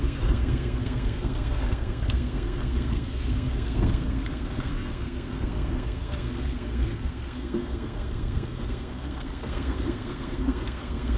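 Steady low rumble of tyres rolling over a rough dirt road, with wind buffeting the microphone and a sharp jolt about three and a half seconds in.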